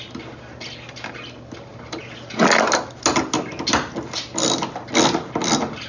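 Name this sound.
ratchet wrench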